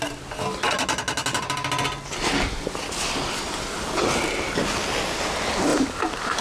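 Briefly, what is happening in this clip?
A thin sheet-metal strip clatters and scrapes as it is slid into a homemade steel-angle seaming brake, with sharp metal clicks and knocks.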